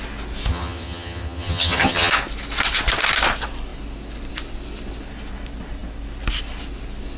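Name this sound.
plastic sheet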